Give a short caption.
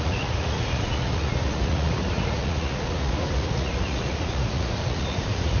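Outdoor background noise.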